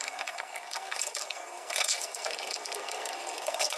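Small plastic clicks and taps as the body shell of an OO-gauge model steam locomotive is pressed and fitted back onto its chassis by hand, irregular, with the loudest cluster about two seconds in.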